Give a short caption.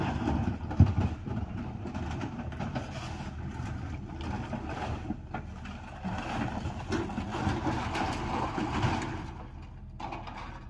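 Excavator engine running while the machine tears into a wrecked metal-clad building: sheet metal and timber crunching and clattering in three long spells with short lulls between them.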